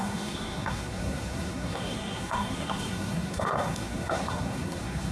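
Hand kneading grated cauliflower with cornflour and flour in a glass bowl: a series of short, soft squishes and light knocks against the bowl, the loudest about three and a half seconds in.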